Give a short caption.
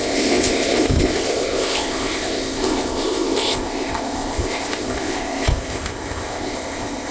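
Landxcape LX790 robotic lawn mower's electric motors whining, the pitch drifting up and down as it pushes through tall weeds and turns, with a couple of sharp knocks.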